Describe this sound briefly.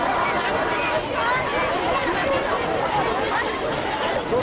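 A large crowd of many voices talking and calling out over one another in a loud, continuous babble.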